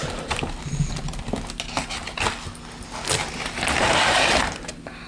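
Scattered soft clicks and crunches of tortilla chips being handled and eaten at the table, with a brief crinkly rustle about four seconds in.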